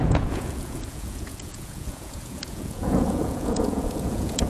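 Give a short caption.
Thunder.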